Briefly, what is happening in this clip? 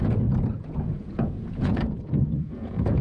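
Rowing a small metal jon boat with wooden oars: the oars knock and clunk in their metal oarlocks many times, in an uneven rhythm, over a low rumble from the strokes.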